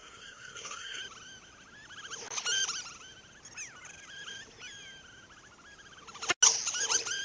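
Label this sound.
RC car engine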